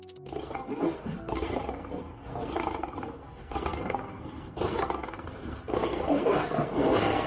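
Lion roaring, a run of long, rough calls that swell and fade one after another, loudest in the second half.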